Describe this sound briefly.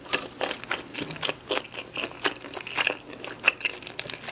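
Close-miked eating of a pepperoni cheese pizza: bites into the slice and continuous chewing, full of small clicks and crackles.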